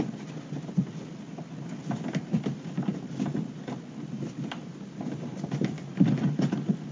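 Hands fitting a through-hull wiring grommet and its plastic parts into a hole in a plastic kayak hull: irregular small clicks, taps and scrapes, with a busier cluster near the end as the part is pressed home.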